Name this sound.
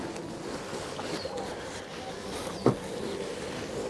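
bird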